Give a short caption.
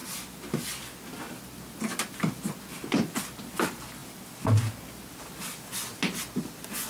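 Scattered light clicks and taps of hand tools and plastic trim parts being handled, a few of them sharper.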